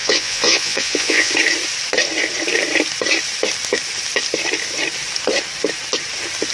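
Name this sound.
frying garlic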